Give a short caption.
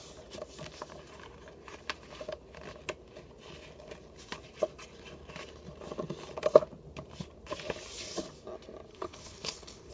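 A sheet of white paper being folded into a paper airplane by hand: irregular rustling and sliding as the paper moves, fingers scraping along the folds to crease them, with a few sharper clicks.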